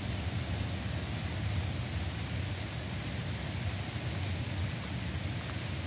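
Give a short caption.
Steady rain from a sun shower: a dense, even hiss of falling drops.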